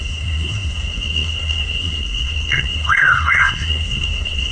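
A bird calling in the dark: a quick three-note phrase, a short first note and then two slurred notes, given twice about two seconds apart, over a faint steady high-pitched drone.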